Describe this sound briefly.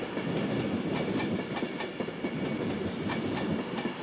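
Avanti West Coast Class 390 Pendolino electric train running past the platform: a loud rumble and clatter of wheels on rail.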